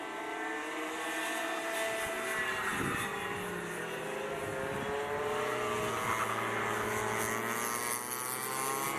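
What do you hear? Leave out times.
Several racing go-karts' small two-stroke engines circulating on track, their overlapping whines rising and falling in pitch as they accelerate and lift off through the corners.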